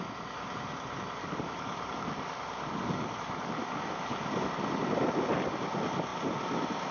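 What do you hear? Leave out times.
Heavy Kenworth truck diesel engines running at low speed.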